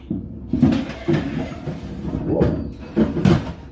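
Kitchen handling sounds: a couple of sharp knocks, about a third of a second and about a second in, followed by a stretch of rustling and scraping, with a few more short clatters later on.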